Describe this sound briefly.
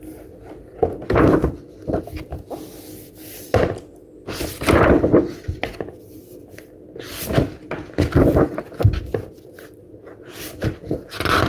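Hands handling a hardcover book.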